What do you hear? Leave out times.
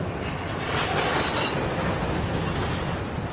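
Empty freight cars rolling slowly along the track, a rumbling noise with rattles and clicks from the wheels and car bodies.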